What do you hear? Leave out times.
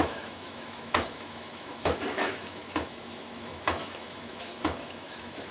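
Buckwheat soba dough being kneaded by hand in a large lacquered kneading bowl.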